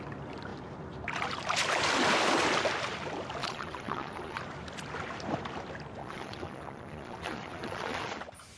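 Water splashing and sloshing as a swimmer thrashes her arms through the water, loudest about one and a half seconds in and dying away near the end.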